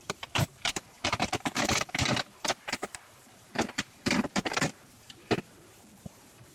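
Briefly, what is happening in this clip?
Ferrets at play, making irregular sharp clicks and short rattling scuffles.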